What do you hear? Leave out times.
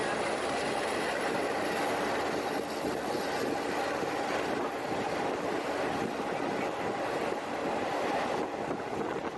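Steady running noise of a Thai SRT ordinary passenger train at speed, heard from on board: its wheels rumble on the rails without a break.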